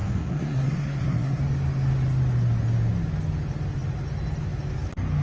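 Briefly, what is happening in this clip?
A vehicle engine running close by.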